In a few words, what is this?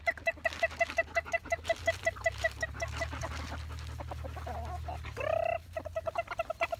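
chicken call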